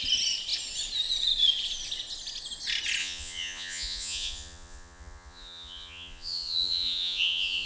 Korkiasaari, Oulu, Finland - Birds of Korkiasaari
Birds singing on a warm evening in Korkiasaari, Oulu. It's almost 11 PM but the sun hasn't gone down yet. A mosquito lands on the microphone and a cyclist rides by. Zoom H5 with default X/Y capsule.
Manner-Suomi, Suomi, 8 June 2020